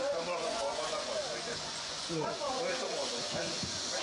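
Voices talking, over a steady high hiss.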